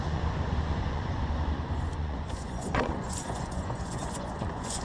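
A steady low rumble, with light metallic jingling and clicks starting about two seconds in.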